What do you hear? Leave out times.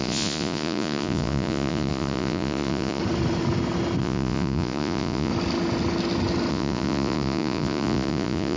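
Homemade dual-stator, dual-rotor axial-flux BLDC motor running on its controller with both stators wired in parallel.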